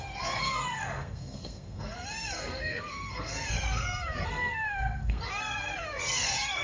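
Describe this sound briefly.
Newborn kittens mewing: a rapid, continuing string of short, high-pitched cries that rise and fall, sometimes overlapping.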